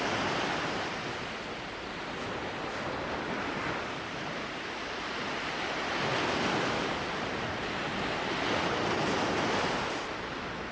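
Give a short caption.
Small waves breaking and washing up onto a beach.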